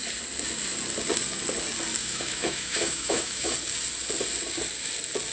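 Minced mutton sizzling as it is fried in a non-stick frying pan, with a spatula scraping and stirring it around the pan in many quick, uneven strokes. The keema is being browned well over a medium flame.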